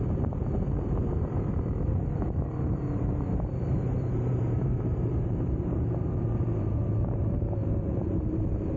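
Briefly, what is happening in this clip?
Honda CBR1000RR's inline-four engine running at speed on the road, its pitch rising and falling as the throttle opens and closes, with a steady rush of wind on the bike-mounted microphone.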